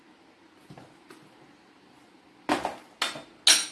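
Three sharp knocks and clinks of a metal spoon against containers on a wooden table, the last one ringing briefly, after two faint clicks about a second in.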